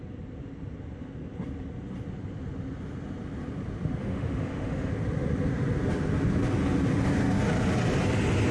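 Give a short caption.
PKP Intercity EP09 electric locomotive hauling a passenger train approaching along the platform and passing, the rumble growing steadily louder.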